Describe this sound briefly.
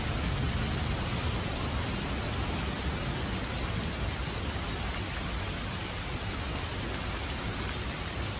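Heavy rain falling steadily on pavement and foliage.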